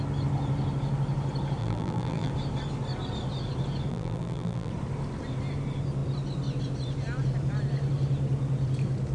Hunting Island, SC, USA - Hunting Island State Park Pier
The area next to the bridge to Fripp Island, as heard from a fishing pier. The pier is part of hunting Island state park. The ambience is quiet, yet distinct. A series of bumps are heard to the right as cars and trucks pass over the bridge. Birds and other small wildlife can be heard. There were other visitors around, and some people pass very close to the recorder.
[Tascam Dr-100miii & Primo EM-272 omni mics]